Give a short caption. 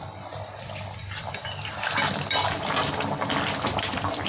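Chicken curry gravy simmering in a metal kadai, a light bubbling and crackle. A spatula stirs and knocks against the pan.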